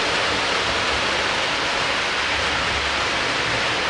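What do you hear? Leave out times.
O gauge Lionel model trains running on three-rail track: a steady rolling rumble of wheels and motors as a string of passenger cars passes close by.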